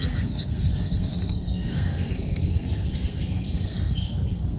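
Birds chirping in the background, many short high calls scattered through, over a steady low rumble of outdoor ambience.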